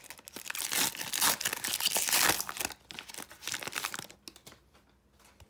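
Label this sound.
foil wrapper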